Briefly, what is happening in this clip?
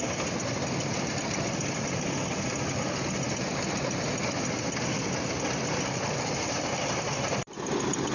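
Preet tracked combine harvester running steadily at close range, its engine and harvesting machinery working as it cuts ripe paddy.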